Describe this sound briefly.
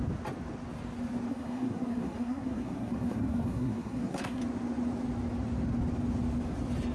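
A steady mechanical hum with low rumble, typical of running rooftop equipment and wind.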